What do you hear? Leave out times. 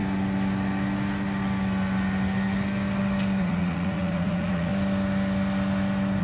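Massey Ferguson 9565 combine harvester running steadily while harvesting canola: a constant machine drone with a strong low hum.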